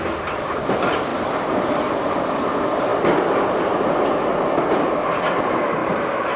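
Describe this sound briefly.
Soviet-built Ezh-series metro train running at speed, heard from inside a car by the door: a steady whine under wheel and track noise.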